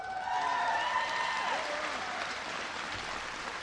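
A large audience of troops applauding, with a few voices cheering in the first couple of seconds. The applause eases off slowly toward the end.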